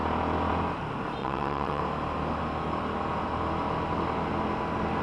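Yamaha Sniper 155 motorcycle's single-cylinder engine running under way as the bike picks up speed, with a steady rush of wind and road noise over the handlebar-mounted microphone.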